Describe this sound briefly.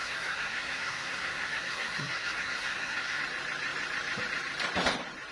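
Sawmill machinery running steadily.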